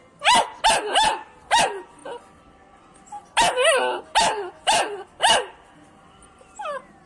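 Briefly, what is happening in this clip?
Belgian Malinois puppy barking: high, yappy barks in three bursts of three or four, with pauses between the bursts.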